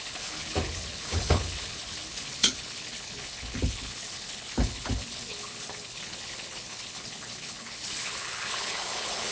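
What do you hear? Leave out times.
Pork pieces sizzling as they brown in hot oil in a stainless steel frying pan.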